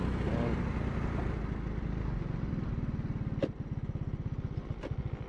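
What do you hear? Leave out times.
Motorcycle engine running steadily.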